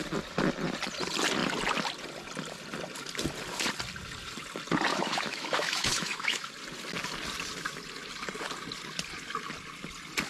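Water trickling, with irregular footsteps on the trail.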